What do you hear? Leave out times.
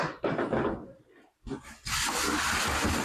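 Packaging noise as a wrapped air-conditioner indoor unit is lifted from its box: foam end caps and plastic wrap rustling and scraping against the cardboard.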